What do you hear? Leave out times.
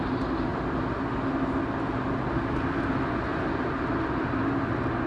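Cabin noise inside a first-generation Honda Insight driving at speed: the 1.0-litre three-cylinder engine holds a steady drone under constant road, tyre and wind noise.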